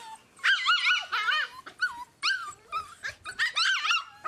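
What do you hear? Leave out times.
Welsh terrier puppies yipping and whining as they play, a quick run of short high-pitched calls that bend in pitch.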